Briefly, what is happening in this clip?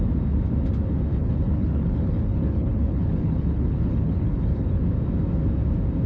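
Airbus A321 cabin noise in flight: a steady, deep drone of jet engines and rushing air heard from a window seat, with a faint steady hum on top.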